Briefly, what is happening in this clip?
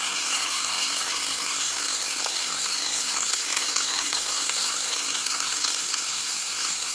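Pump of a KitchenAid Artisan 5KES2102 espresso machine running steadily at 15 bar while a shot pours.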